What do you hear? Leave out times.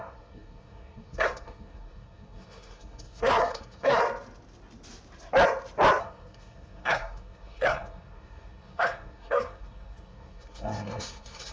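Rough Collie barking in play.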